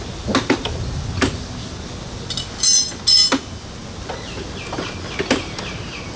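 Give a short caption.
Scattered sharp clicks and knocks of hands and tools on a live-steam model locomotive of Alishan Forest Railway No. 14.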